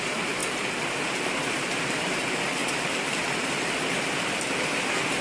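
Steady heavy rain falling, a dense even hiss, with a few faint sharp ticks of drops landing close by.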